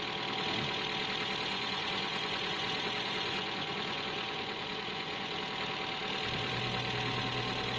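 Car engine running at a raised idle of about 1,500 rpm, with the electric radiator fan running nonstop, which the mechanic traces to the AC pressure switch. The sound stays steady, and a low hum joins about two-thirds of the way through.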